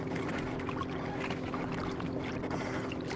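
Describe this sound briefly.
Minn Kota iPilot electric trolling motor running with a steady hum.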